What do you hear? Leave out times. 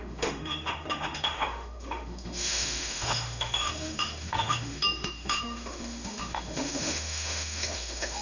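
Food frying in hot oil in a pan.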